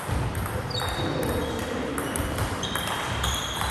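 Table tennis ball clicking off the bats and the table at irregular intervals in a rally, with brief high squeaks between the hits.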